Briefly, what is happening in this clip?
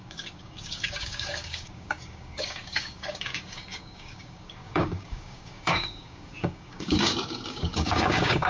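Cocktail being mixed in a stainless steel shaker. Scattered clinks and knocks of bottles and the metal tin come first.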